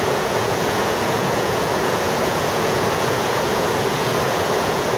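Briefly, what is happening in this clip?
Whitewater rapids below a weir rushing steadily.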